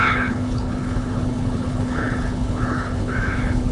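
Crows cawing, about five caws spread across a few seconds, the first the loudest. A faint steady low hum runs underneath.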